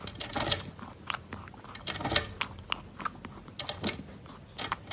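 Guinea pig drinking from a water bottle's metal sipper spout: faint, irregular clicks and crackles as its teeth and tongue work the spout.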